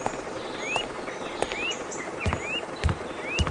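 A bird repeating a short rising chirp about once a second, over a faint outdoor background. Three soft low thumps come in the second half.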